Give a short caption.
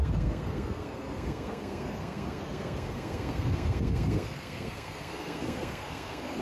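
Atlantic surf breaking and washing over shore rocks, with wind buffeting the microphone.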